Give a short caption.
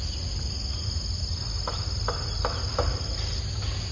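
A steady, high-pitched insect chorus over a low rumble, with scattered small clicks from a macaque chewing mango close by.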